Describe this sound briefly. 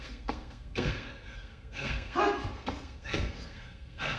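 A person doing burpees.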